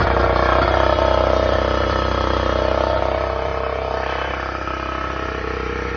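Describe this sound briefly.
40 hp Yamaha two-stroke outboard running in reverse on a flushing hose.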